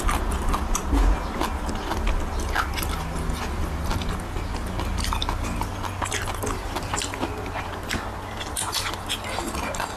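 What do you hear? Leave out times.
Close-miked chewing: wet mouth clicks and smacks from a person chewing a mouthful of food.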